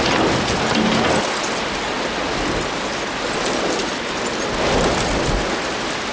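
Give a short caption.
Heavy hail pelting parked cars: a dense, loud clatter of many hard hits.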